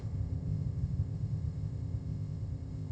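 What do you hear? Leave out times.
Car door heard from inside the cabin.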